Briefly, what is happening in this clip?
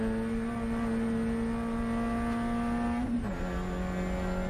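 Spec Miata race car's four-cylinder engine pulling hard, heard from inside the cockpit.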